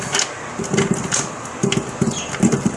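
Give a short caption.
Chopped strawberry pieces dropping into a plastic pitcher onto a block of ice, in several short bursts of soft thuds and clicks.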